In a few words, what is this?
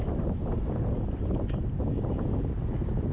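wind noise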